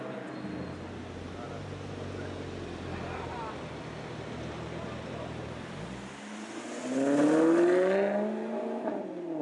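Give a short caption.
Supercar engines revving and accelerating in the street, in several separate rising and falling sweeps.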